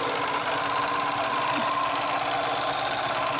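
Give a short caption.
Newly installed Tata Ace Gold BS6 engine running at a steady idle.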